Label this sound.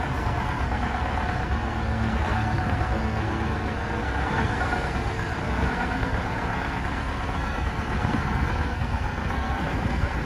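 truck engine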